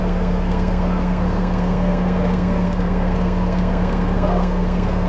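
A machine running steadily with a constant low hum.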